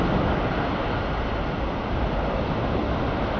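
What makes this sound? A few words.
ocean waves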